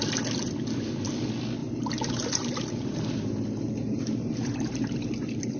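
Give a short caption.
Dako 4 kg tanquinho washer running: a steady motor hum under the continuous swish and splash of its agitator churning water and clothes.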